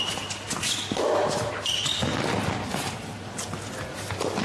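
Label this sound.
tennis rally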